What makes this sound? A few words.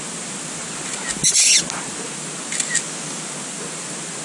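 whispering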